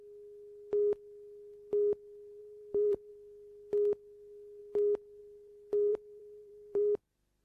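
Videotape countdown leader: a steady line-up tone with a louder beep of the same pitch once a second, eight beeps in all, the whole signal cutting off suddenly about seven seconds in.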